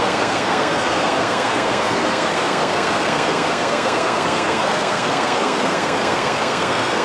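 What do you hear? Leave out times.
Shallow, rocky stream rushing steadily over stones, an even hiss of running water.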